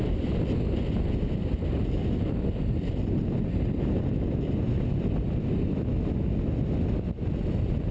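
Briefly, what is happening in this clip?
Steady rush of wind and road noise on a vehicle-mounted action camera at road speed, heavy in the low end with no clear engine note.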